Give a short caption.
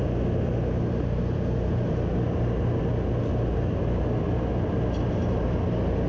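C-47 transport's two radial piston engines droning steadily in flight, heard from inside the cabin, with a constant rush of air noise.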